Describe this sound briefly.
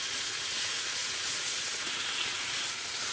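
Marbled beef steaks sizzling steadily as they fry in a hot frying pan.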